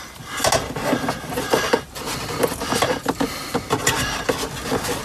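Small clicks, scrapes and rustles of a short screwdriver working against a cardboard glove box and the dash sheet metal around its screw holes, with one sharper click under a second in.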